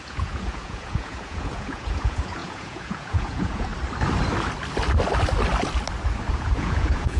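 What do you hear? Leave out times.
Small woodland creek flowing steadily, a soft even hiss of running water.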